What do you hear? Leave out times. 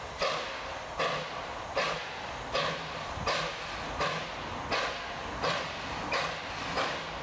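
Narrow-gauge 2-6-2T steam tank locomotive 12A working hard to restart a loaded train on a steep 1 in 30 grade after stalling on slippery rails.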